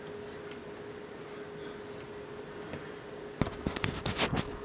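Handling noise from a vintage Superior Instruments signal generator: a quick run of clicks and knocks from hands on its case and dial, starting about three and a half seconds in, over a steady faint hiss and a thin steady hum.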